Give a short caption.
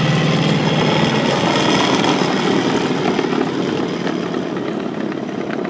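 M76 Otter tracked carrier driving past, its engine running and tracks rolling.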